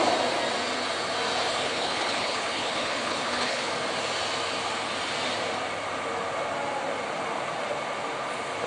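Steady workshop background noise: an even machine-like whoosh with a faint steady hum running through it, easing slightly about five and a half seconds in.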